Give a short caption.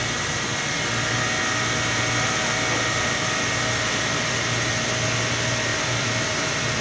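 Drilling rig machinery running: a steady mechanical noise with a constant low drone and a thin, high steady whine.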